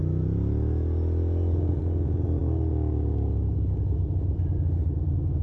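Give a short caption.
2006 Ducati Monster 620's air-cooled L-twin engine pulling away at low speed.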